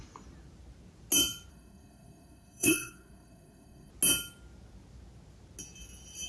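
A spoon clinking three times against a glass mason jar, each a sharp strike with a short bright ring, about a second and a half apart.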